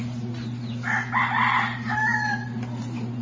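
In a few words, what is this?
rooster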